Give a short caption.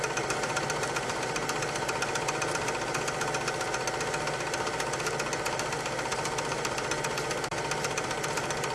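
8 mm film projector running: a steady, fast mechanical clatter from the film-advance mechanism with a constant motor hum.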